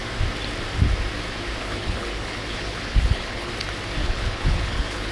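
Chopped garlic sizzling gently in hot olive oil in a wok, a steady hiss, while a wooden spatula stirs it, with a few soft low thumps.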